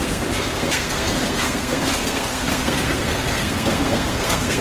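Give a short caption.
A litter of puppies suckling at their mother, with scattered small smacking clicks over a steady hiss.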